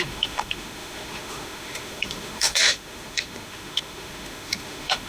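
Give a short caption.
Small scattered clicks and light clinks from a cordless hair clipper's replacement switch, wires and plastic housing being handled during assembly.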